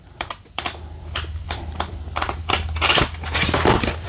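Pages of a paperback booklet being flipped through quickly: a rapid run of light paper ticks, thickening into a rustle of paper near the end.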